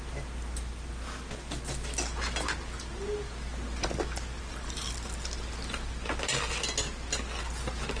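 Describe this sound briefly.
A baby chewing and biting into a crinkle-cut chip.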